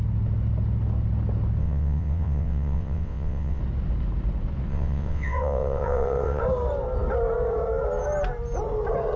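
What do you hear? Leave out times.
Pickup truck rumbling slowly along a dirt road, heard from inside the cab.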